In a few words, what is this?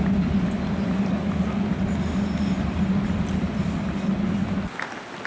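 train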